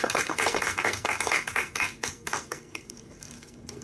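Audience clapping, thinning out and dying away about three seconds in.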